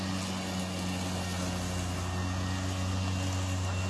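Battery-powered push mowers (an EGO and a Stihl) running under cutting load, giving a steady low hum from the motors and spinning blades.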